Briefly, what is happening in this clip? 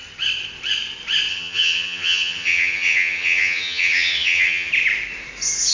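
Night birdsong: varied phrases of rapid repeated notes and trills.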